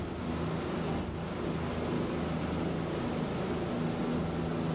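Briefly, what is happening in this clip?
Boat's engine running steadily under way, with wind buffeting the microphone and water rushing past the hull.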